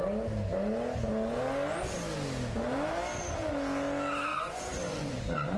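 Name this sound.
rally car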